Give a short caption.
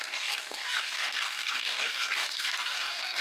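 Water pouring from a hose pipe into a metal basin while steel cups and dishes are rinsed, with splashing and frequent clinks of metal on metal.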